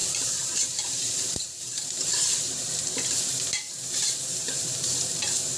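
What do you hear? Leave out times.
Chopped onions sizzling steadily as they sauté in hot oil in a pan, being softened.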